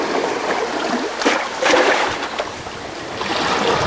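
Sea water washing and splashing among boulders as a steady rushing hiss, with two short knocks about a second and a half and two seconds in.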